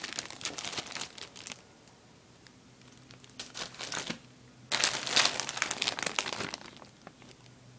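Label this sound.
plastic bag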